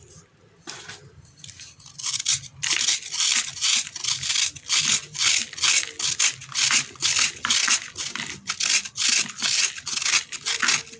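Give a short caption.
A blade scraping and shaving a dry sand-and-cement lump in quick repeated strokes, with the gritty powder crumbling away.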